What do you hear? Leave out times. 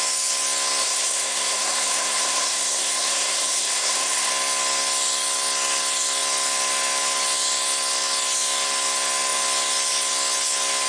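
Pressure washer running with a wet sandblasting attachment, spraying grit-laden water against a rusty steel drum: a steady motor whine under a loud hiss.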